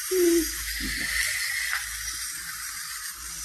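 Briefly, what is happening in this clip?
Wind-up clockwork ladybird toys whirring as they scuttle across a paper sheet, with a few sharp clicks.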